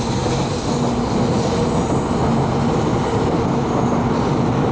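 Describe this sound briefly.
A 700 series Shinkansen bullet train departing a station platform and gathering speed as its cars run past close by: a steady, loud rumble of wheels on rail and running gear.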